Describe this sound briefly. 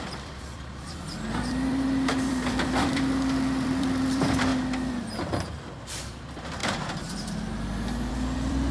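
Automated side-loader garbage truck's diesel engine revving up and holding to power the hydraulic arm as it dumps and sets down a wheeled plastic recycling cart.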